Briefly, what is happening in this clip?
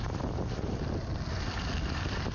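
Wind buffeting the microphone of a skier's action camera during a downhill run, a steady loud rumble.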